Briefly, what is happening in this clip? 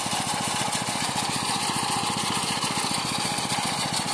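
Motorised rice threshing machine running steadily, its small engine and spinning threshing drum making a continuous mechanical noise with a steady hum.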